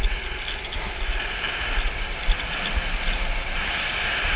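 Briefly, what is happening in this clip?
Wind buffeting the microphone in gusty low rumbles over a steady rushing hiss of urethane wheels rolling fast on asphalt during a downhill street luge or longboard run.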